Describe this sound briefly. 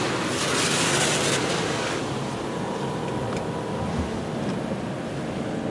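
High-pressure water jets of a PDQ LaserWash 4000 touchless car wash spraying over the car, heard from inside the cabin.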